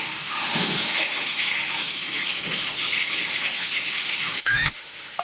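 Whole tilapia frying in hot oil in a wok: a loud, steady sizzle that starts suddenly and breaks off abruptly near the end with a brief louder burst.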